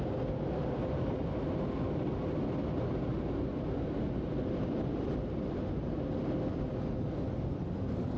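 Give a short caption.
Automatic car wash air dryer blowers, heard from inside the car's cabin.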